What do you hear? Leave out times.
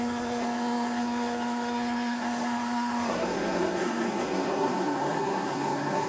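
SGS 100-litre air compressor's electric motor and pump running steadily and loud, pumping the tank back up to pressure after some air was let out.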